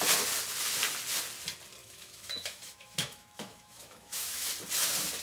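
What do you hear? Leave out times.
Toy checkout scanner giving a few short high beeps as grocery boxes are scanned, amid rustling of a plastic shopping bag and handling of cardboard boxes and packages.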